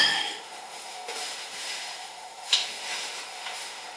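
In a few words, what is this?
spoon and bowl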